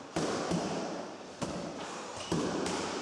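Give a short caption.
Boxing gloves smacking into focus mitts: about six sharp hits at uneven spacing, each ringing on in the echo of a large room.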